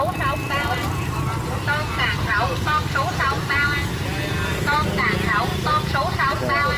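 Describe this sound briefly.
Steady drone of motorbike engines and street traffic, with many voices talking and calling out around a busy street market.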